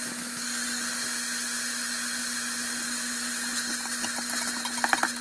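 Diced onion frying in hot olive oil in an electric multicooker's stainless-steel pot: a steady sizzling hiss. From about four seconds in, a slotted spatula scrapes and clicks against the pot as the onion is stirred.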